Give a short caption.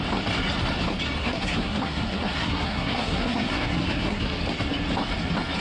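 Karakoram Express passenger train running: a steady rumble and clatter throughout, with frequent sharp clicks of the wheels over the rail joints.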